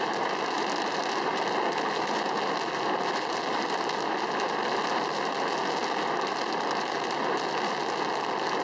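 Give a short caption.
Fireworks going off nonstop, heard as an even, steady rushing noise with no single bang standing out.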